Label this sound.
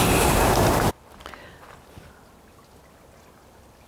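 noise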